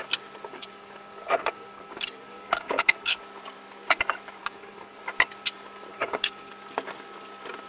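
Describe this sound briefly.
Clothes hangers clicking and clattering against a wardrobe rail as garments are hung up: a string of short, sharp, irregular clicks.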